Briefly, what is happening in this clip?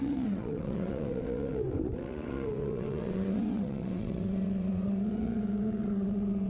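FPV racing quadcopter's brushless motors and propellers whining loud and close, heard from on board.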